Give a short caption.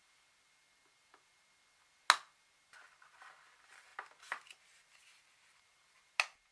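Handling of an earbud charging case and its packaging: four sharp clicks or knocks spread through, with softer taps between them. In the latter part, paper crinkling and rustling as a small paper wrapper is unfolded.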